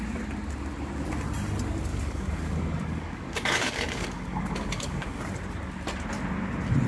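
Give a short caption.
Outdoor ambience: a steady low hum of distant road traffic.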